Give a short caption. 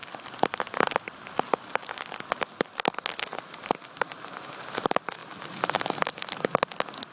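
Heavy monsoon rain pouring onto a flooded street, with drops striking close by as sharp, irregular taps.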